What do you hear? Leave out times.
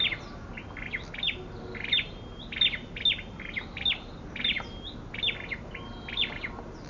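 Tailorbird (Orthotomus sepium) calling in a cage.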